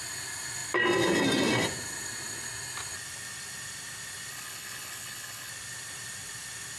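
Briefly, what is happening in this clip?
Cooking at the stove: food sizzling and being stirred in a pot, with sharp clinks of a utensil against the pot, over a steady background hum.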